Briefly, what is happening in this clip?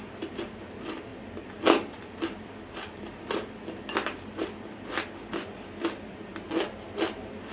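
Dry semi-roasted clay crunching and crackling as it is bitten and chewed right at the microphone.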